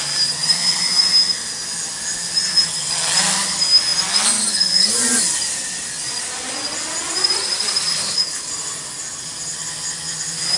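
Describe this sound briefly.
Tricopter's three 900 kV brushless motors and 8-inch carbon-fibre propellers buzzing in flight.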